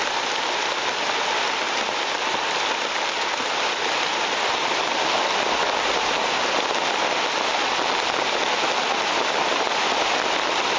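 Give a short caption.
Steady rain falling on the forest canopy's leaves, an even hiss of drops that keeps on without a break.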